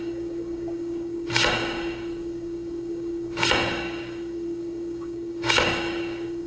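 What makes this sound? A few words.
sound effect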